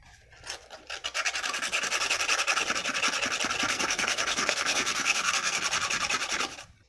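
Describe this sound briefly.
Emery paper rubbed back and forth over the carbon-blackened contact point of a fridge relay-overload unit, scouring off the burnt deposit. A few scattered scrapes come first.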